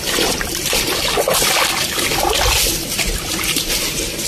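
Footsteps splashing through a shallow stream in flip-flops, a series of splashes over the first three seconds, then the stream trickling more quietly.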